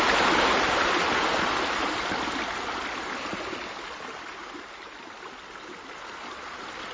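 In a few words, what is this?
running water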